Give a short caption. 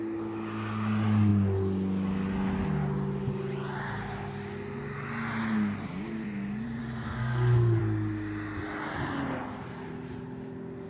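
A line of Ferrari sports cars driving past one after another, each engine note dropping in pitch as the car goes by. Tyre noise from the wet asphalt swells with each pass.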